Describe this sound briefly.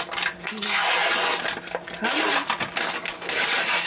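Paper wrapper being torn and peeled off a cardboard tube of refrigerated biscuit dough, in about five rough tearing rasps with short pauses between them.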